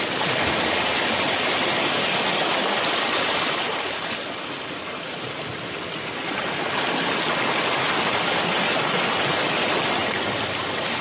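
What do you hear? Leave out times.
Wind and road noise from a moving car.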